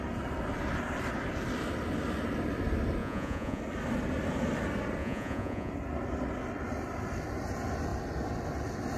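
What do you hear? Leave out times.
Propane weed-burner torch burning with a steady roar, its flame played over the wooden boards of a nesting box to char them.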